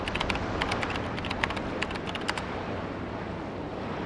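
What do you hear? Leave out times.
Sea waves and surf with wind, a steady rushing wash.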